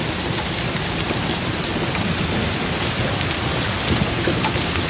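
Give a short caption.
Large hailstones, some about two inches across, pelting a lawn and yard in a severe thunderstorm: a steady, dense patter of countless impacts over a constant hiss.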